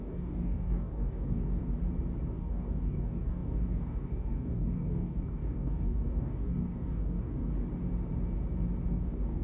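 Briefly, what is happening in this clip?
Steady low rumble of a car ferry's engines and hull vibration under way, heard inside a passenger cabin, with a low hum that throbs slowly.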